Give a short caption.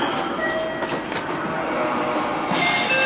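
Station rail noise heard from the cab of a train standing at a platform: a busy steady mix with short high squeals coming and going.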